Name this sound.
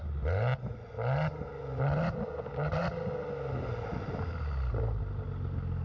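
car exhaust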